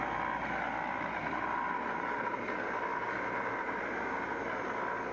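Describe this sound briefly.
Electric regenerative side-channel (ring) aeration blower running steadily with an even, noisy rushing hum. It is working well, putting out a tremendous amount of air at good pressure.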